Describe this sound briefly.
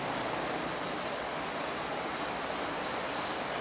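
A flock of swallows chirping in short, quick calls over the steady rush of a river.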